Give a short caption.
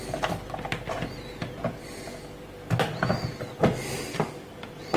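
Plastic clicks and taps from a drip coffee maker and a plastic coffee tub being handled.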